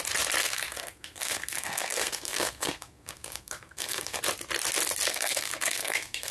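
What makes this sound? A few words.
plastic packaging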